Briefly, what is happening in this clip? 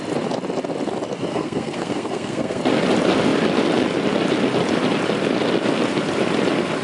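Small outboard motor running steadily, pushing a small sailboat along.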